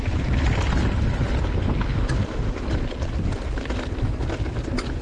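Wind rushing over the microphone of a mountain bike riding down a trail, mixed with tyre noise on the trail surface and scattered clicks and rattles from the bike.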